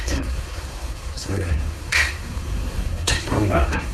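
Plastic pivot gasket being pressed onto the edge of a glass shower panel by hand, giving two short sharp snaps, about two seconds in and again a little over a second later.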